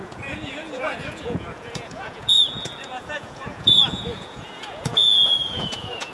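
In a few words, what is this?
whistle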